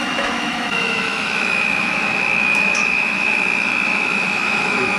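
Electric tilt-head stand mixer running with a steady high motor whine, its beater mixing flour into butter-and-sugar cookie dough in a steel bowl. The whine grows a little louder about a second in.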